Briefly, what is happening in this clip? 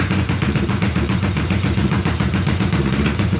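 Suzuki GD110's single-cylinder four-stroke engine idling steadily on a freshly fitted Mikuni PWK 28mm flatslide carburetor, while the carburetor's air screw is being adjusted.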